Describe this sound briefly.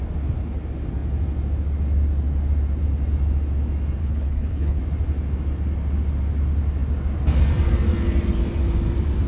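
Asunarou Railway 762 mm narrow-gauge electric train at a station platform.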